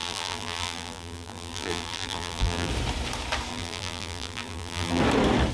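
Soft rustling and a few light clicks as hands shift a patient's head on a paper-covered headrest while setting up a chiropractic neck adjustment, then a louder rush of noise lasting about half a second near the end.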